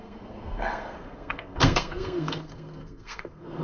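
Wooden roof skylight being pushed open by hand: clunks and knocks of the sash and its fittings, the sharpest about two seconds in, with a short creak just after.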